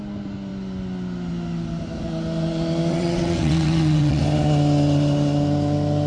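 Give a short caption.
Green Kawasaki Ninja sport bike's engine growing louder as it approaches through a bend.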